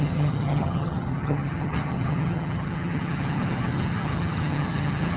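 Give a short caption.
Portable concrete mixer's engine running steadily with a low, even drone.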